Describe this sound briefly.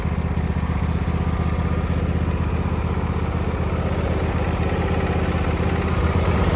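Husqvarna riding mower's Briggs & Stratton V-twin engine idling steadily just after a start, throttle left at idle.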